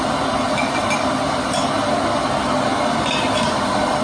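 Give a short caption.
Steady rushing noise from a running household appliance.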